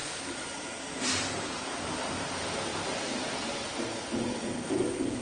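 Steam beam engine running: a steady mechanical clatter, with a short sharp hiss of steam about one and a half seconds in and again at the very end, and heavier knocking from the moving parts in the last couple of seconds.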